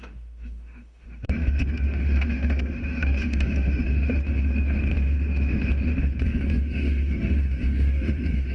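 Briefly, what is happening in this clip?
Mountain bike riding fast over a dirt trail, heard from a frame-mounted camera: heavy rumble of wind and tyres on the microphone, with many sharp rattles and knocks from the bike over bumps.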